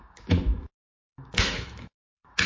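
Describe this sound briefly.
Sharp plastic-and-metal clicks and knocks from handling a small die-cast toy car: its opening doors snapping shut and the model set down on a table.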